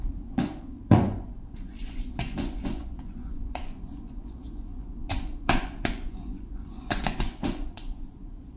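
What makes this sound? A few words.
hands on skin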